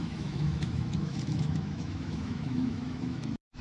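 Low, steady outdoor background rumble with a faint hum, and a few light ticks from hands handling the rubber rim tape on the wheel rim; the sound cuts off abruptly shortly before the end.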